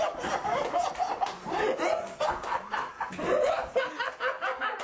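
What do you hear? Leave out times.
A group of men laughing, with some talk mixed in.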